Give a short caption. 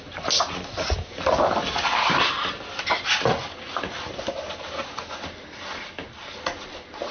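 Large glossy pages of a heavy hardcover book being turned and handled: soft paper swishes with a few sharp taps and light knocks.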